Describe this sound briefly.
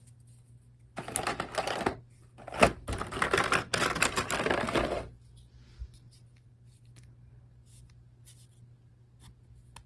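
Board-game components being handled: stiff cardboard punchboard sheets and cards rustling and scraping, with light clicks and knocks against the plastic box insert.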